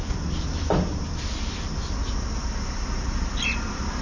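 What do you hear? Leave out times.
About six sharp knocks on a steel-topped work table as hands press and flatten kulcha dough.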